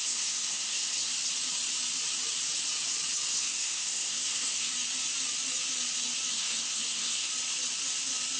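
Small grinder with an abrasive pad running steadily against a metal transmission valve body plate, sanding off old bonded gasket material: a steady hiss with a faint wavering whine.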